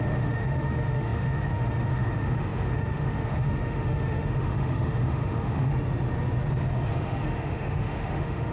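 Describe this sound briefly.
Dubai Metro train running: a steady low rumble with a few faint whining tones that come and go.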